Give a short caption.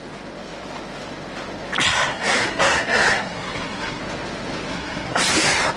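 A man breathing hard and forcefully under a heavy lift, straining at the limit of effort.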